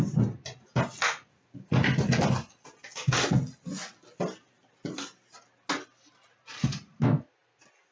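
A hockey card box being opened and its packs handled: a quick, irregular run of short crinkles, rustles and light knocks of cardboard and wrapper.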